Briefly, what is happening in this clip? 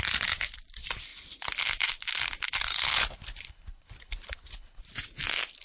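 Two rolls of hook-and-loop (Velcro) tape, hook side against loop side, pressed together and pulled apart, giving crisp, crunchy ripping crackles in long runs with a few short breaks.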